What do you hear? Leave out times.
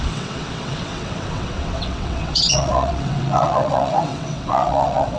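Animal calls.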